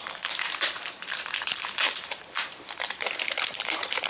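Plastic wrappers of Shopkins blind bags crinkling as the small packets are opened and unwrapped by hand, in irregular sharp crackles with a few louder snaps.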